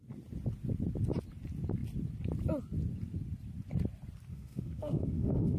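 Uneven rumbling of wind on the microphone outdoors, with scuffs and knocks and a few short pitch-bending vocal sounds.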